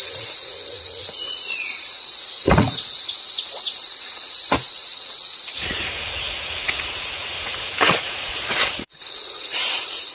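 Steady high-pitched chorus of insects, with four sharp knocks through it, the loudest a little over two seconds in, and a brief dropout near the end.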